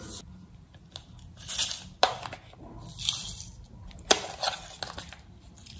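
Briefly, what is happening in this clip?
Plastic toys and packaging being handled: a run of short rustling, crinkling bursts.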